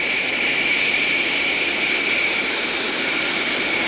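Jet aircraft engine running: a steady rushing noise with a high whine held at one pitch.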